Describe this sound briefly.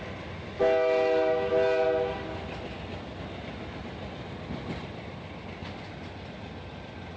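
Diesel freight train passing.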